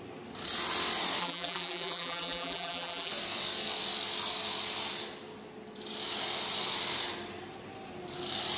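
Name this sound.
power tool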